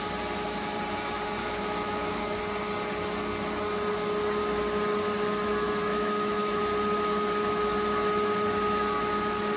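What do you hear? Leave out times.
Five-axis CNC router spindle milling white foam: a steady machine run with a held whine over the even rush of the cut, swelling slightly now and then as the head moves along the part.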